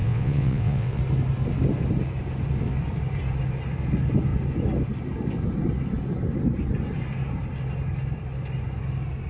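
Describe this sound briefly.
CLAAS combine harvester running as it harvests sunflowers.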